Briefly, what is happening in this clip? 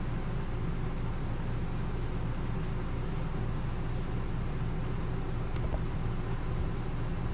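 A steady low droning hum from a running machine, unchanged throughout, with a couple of faint light clicks.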